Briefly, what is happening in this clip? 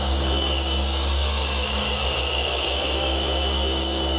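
Rupes machine polisher with a foam pad running steadily at speed 4 on car paint, working in a one-step polish. It makes a steady high whine over a low motor hum.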